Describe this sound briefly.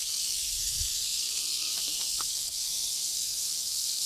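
Many rattlesnakes rattling together at a den.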